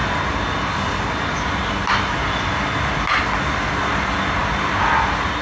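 Two sharp clicks, a little over a second apart, from a metal spoon knocking against the ceramic plate of flour while coating chicken pieces. A steady low background rumble lies under them.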